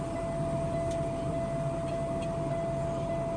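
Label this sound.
truck engine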